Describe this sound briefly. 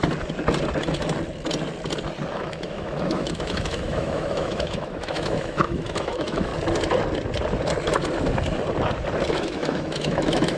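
Mountain bike riding over rocky singletrack: tyres crunching over dirt and rock, with the bike rattling and knocking over the rough ground.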